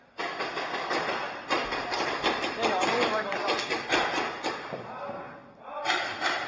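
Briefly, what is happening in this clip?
Long streams of rapid paintball marker fire ringing in a large hall with a metal roof: three spells that start and stop suddenly.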